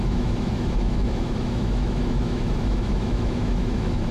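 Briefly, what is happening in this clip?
Steady road noise of a car driving, heard from inside the cabin: engine and tyre rumble with a constant low hum.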